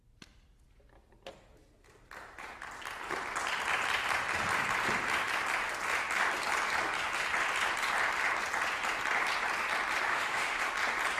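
Audience applauding at the end of a piece: after a quiet moment with a couple of single claps, the clapping swells about one and a half seconds in and settles into steady full applause.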